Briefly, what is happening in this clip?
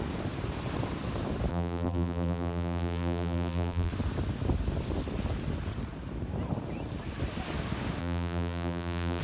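Sea surf washing in the shallows, with wind buffeting the microphone.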